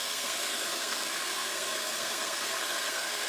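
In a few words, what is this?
grinder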